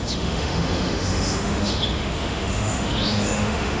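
Outdoor ambience of small birds chirping and whistling in short, scattered calls, one of them rising sharply near the end, over a steady low background hum.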